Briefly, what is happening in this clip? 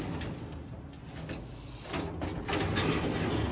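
Drawers of an old steel filing cabinet being slid out and pushed back on their metal runners.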